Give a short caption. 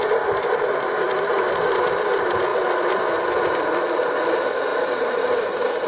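Motor-driven cable winch of a goods ropeway running steadily, hauling a carrier of apple boxes up the wire rope.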